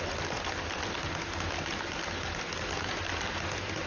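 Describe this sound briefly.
HO scale model trains running over KATO Unitrack and a truss bridge: a rapid clicking clatter of wheels on the track over a steady low hum.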